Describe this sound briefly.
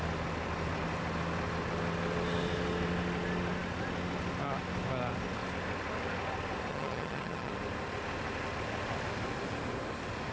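Street traffic noise with a city bus's diesel engine idling close by.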